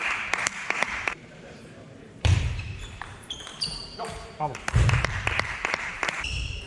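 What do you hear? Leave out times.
Table tennis rally: the celluloid-type ball clicking off the rackets and bouncing on the table in quick, uneven succession, with a few heavier thumps among the strokes.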